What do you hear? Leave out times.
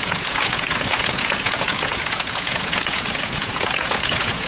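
Wood log fire crackling steadily, a dense run of small snaps and pops over a soft hiss of burning wood.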